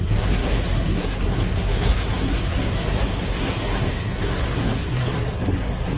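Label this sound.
rain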